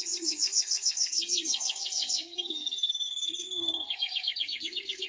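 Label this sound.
canary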